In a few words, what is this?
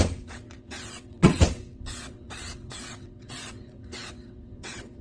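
spray can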